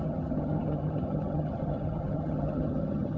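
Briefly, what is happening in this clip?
Wind rushing over an action camera's microphone, mixed with the hum of mountain bike tyres on asphalt, during a descent at about 35 km/h. Steady, loud and even, with no change in pace.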